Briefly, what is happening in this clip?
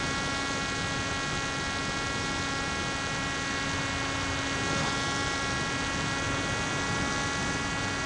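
NTM 2836 1200kv brushless motor spinning a 10x5 APC propeller on an FX-61 Phantom flying wing, heard from the plane's own onboard camera: a steady propeller drone over a hiss of rushing air.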